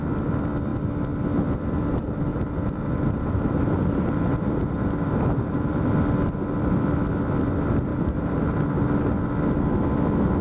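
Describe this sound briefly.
Yamaha MT-125 single-cylinder engine running at steady cruising speed under rushing wind noise.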